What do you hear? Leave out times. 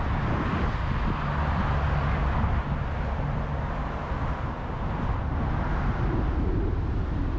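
Steady city road traffic noise, heard from a moving bicycle with wind rumbling on the microphone.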